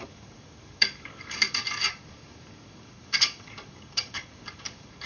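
Metal stabilizer fittings being handled and screwed onto an Olympic recurve bow's riser: faint, scattered light clicks and rubs, one about a second in, a small cluster just after, and a string of ticks in the second half.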